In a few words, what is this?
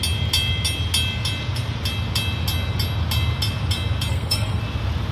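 crossing bell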